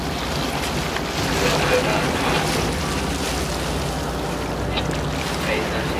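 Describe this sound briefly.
Sportfishing boat's engines running steadily at low speed, a constant low hum under the rush of wind on the microphone and water along the hull.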